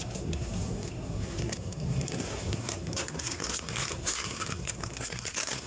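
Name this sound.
plastic bag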